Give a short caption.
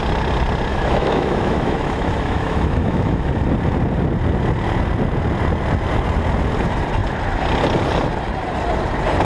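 A rental racing kart's engine heard close up from onboard, running hard around a lap. Its note drops and climbs again a few times as it lifts off for corners and accelerates out.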